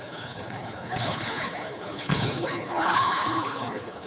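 A volleyball being hit by hand: two sharp thuds a little over a second apart, over spectators' voices and a shout.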